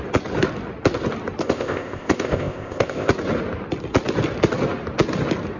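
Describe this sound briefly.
Aerial fireworks display.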